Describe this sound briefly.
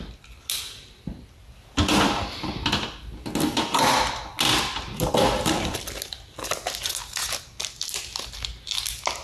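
Plastic fastener packaging crinkling and tearing as it is opened, with irregular sharp clicks of steel bolts and nuts being set down on a steel tool-cart tray.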